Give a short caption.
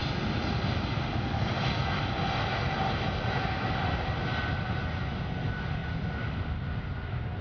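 Boeing 777's twin GE90 turbofans spooling up to takeoff thrust.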